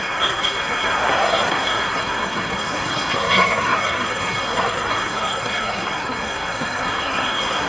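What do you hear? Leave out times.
Cars passing over a level crossing while a vintage tram crosses the road, with thin high squeals from the tram's wheels on the rails coming and going.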